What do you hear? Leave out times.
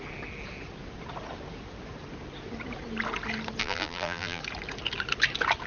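Hands scooping and splashing in shallow river water, with water trickling and dripping back.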